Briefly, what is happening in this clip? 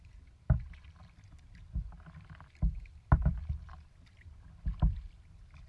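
Kayak paddle strokes.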